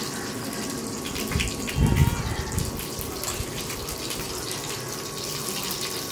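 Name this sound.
hiss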